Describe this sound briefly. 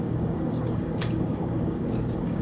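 A person chewing a mouthful of spaghetti in a creamy sauce with the mouth closed: faint, with a few soft mouth clicks spread through it, over a steady low hum.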